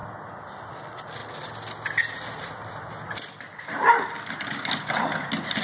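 Tree squirrel giving its scolding chatter-call, the squirrel's 'laugh' after escaping the dog. A loud, sharp call comes about three and a half seconds in, followed by a quick run of shorter calls.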